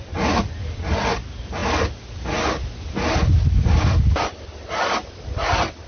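Dry corn rasped up and down a homemade punched-tin grater on a wooden board, grinding it into meal: a regular scraping stroke about one and a half times a second.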